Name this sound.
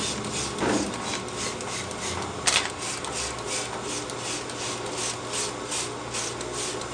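spray bottle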